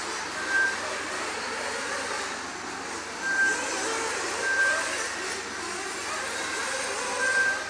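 Several nitro-powered RC off-road buggies and truggies racing, their small glow engines buzzing at shifting pitch. Short high beeps come in every second or few, at uneven gaps.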